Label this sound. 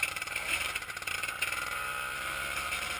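aircraft engine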